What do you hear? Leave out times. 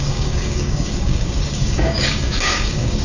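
Raw fish pieces being moved by hand from one steel bowl and dropped into another of wet tomato masala.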